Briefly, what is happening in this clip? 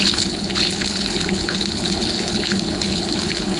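Sliced onions, green chillies and herbs sizzling steadily in hot oil in a small pan, stirred now and then with a steel spoon. This is the tempering (baghaar) for maash daal, with the onions beginning to change colour.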